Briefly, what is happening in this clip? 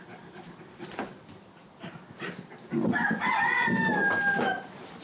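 A Jack Russell terrier sniffing and snuffling along the ground as it hunts for rats, with a patter of short faint sniffs and scuffs.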